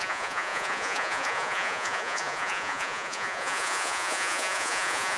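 A roomful of people applauding, individual claps audible at first, then the clapping grows louder and fuller about three and a half seconds in.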